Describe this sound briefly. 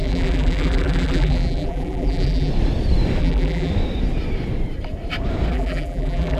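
Wind buffeting the microphone of a selfie-stick camera on a tandem paraglider as it launches and flies.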